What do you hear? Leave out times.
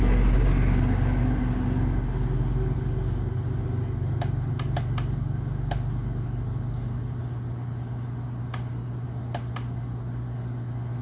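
Steady low hum with scattered light clicks.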